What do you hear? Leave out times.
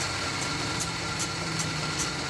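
Electric motor of a small wood lathe running steadily, spinning a turned wooden bed leg while it is hand-polished.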